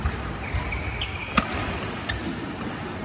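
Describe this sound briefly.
Badminton rally.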